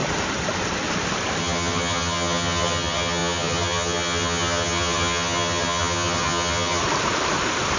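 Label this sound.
creek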